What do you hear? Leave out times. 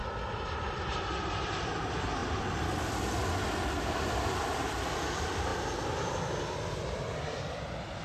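Boeing 737-700 jet airliner passing on approach to land.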